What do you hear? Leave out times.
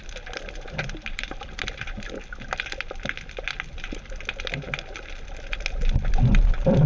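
Underwater sound picked up through a waterproof action-camera housing: a constant crackle of fine clicks.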